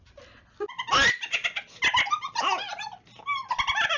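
A person's wordless vocal sounds. After a quiet start there is a sudden loud outburst about a second in, then a run of short, high-pitched squeals.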